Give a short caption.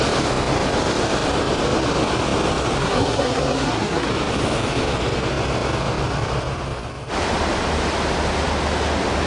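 Steady rushing noise of churning canal water mixed with wind on the microphone.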